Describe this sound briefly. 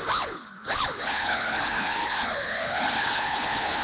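GEPRC CineLog 35 cinewhoop's motors whining, heard through the onboard camera.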